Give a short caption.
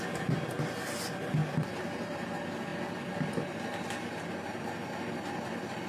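Spatula working thick macaron batter in a stainless steel bowl.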